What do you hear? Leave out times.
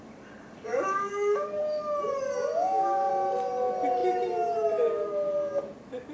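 Wolves howling: several long, overlapping howls that slide slowly in pitch, played back from a video through a lecture hall's speakers.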